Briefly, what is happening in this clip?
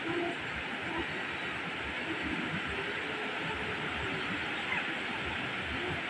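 Steady rain falling on leaves and wet ground, an even hiss.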